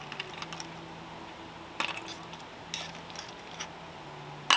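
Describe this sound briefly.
Metal cookware and utensils clinking and clattering: about six short, sharp clinks with a brief ring.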